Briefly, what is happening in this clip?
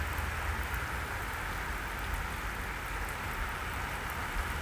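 Steady hiss of rain falling on open water.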